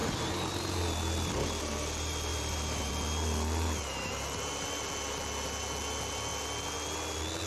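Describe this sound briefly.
Chainsaw running at high revs while cutting brush. Its high whine dips in pitch a few times.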